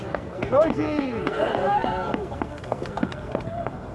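Sideline spectators shouting and calling out as play runs on, their voices rising and falling, with many short sharp clicks scattered throughout.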